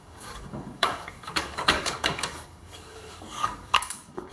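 Hand handling a thin steel plate and a wooden block against a cast-iron lathe leg: irregular small knocks, clicks and scrapes, with a sharper click near the end.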